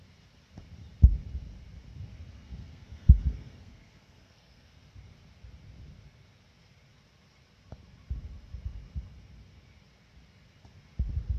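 Low rumbling and thumps of handling noise on a handheld camera's microphone, with two sharp knocks about one and three seconds in and further bursts of rumbling about eight and eleven seconds in.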